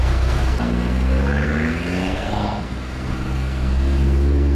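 A modified car's engine and exhaust pulling away under acceleration. A heavy low rumble gives way to an engine note that rises, drops briefly a little before three seconds in, then climbs again.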